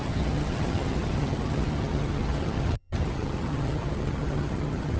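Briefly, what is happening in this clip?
Loud, steady roar of rushing water at the Rat River Dam, broken by four brief silent dropouts.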